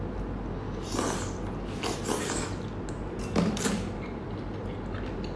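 Close-up wet slurping and sucking as seafood is drawn into the mouth in three short bursts, about a second and a half, two and three and a half seconds in.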